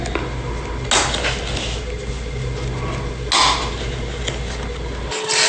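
Two sharp clicks about two and a half seconds apart over a faint steady hum, from the fabric being handled and set in place on a Bernina sewing machine; the machine is not stitching.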